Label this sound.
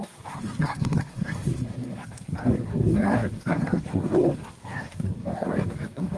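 dog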